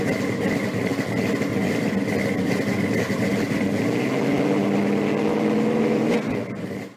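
A car engine running loud and revving, with a steady high whine above it, cutting off suddenly near the end.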